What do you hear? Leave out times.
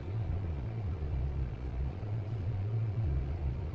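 Steady low machine hum with an even hiss, unchanging throughout.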